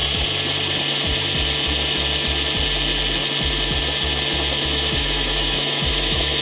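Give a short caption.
Cordless drill running steadily, turning the pencil pulley and rubber belt of a homemade Van de Graaff generator.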